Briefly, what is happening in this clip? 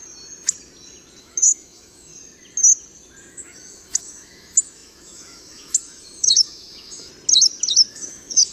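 Hawfinch calling.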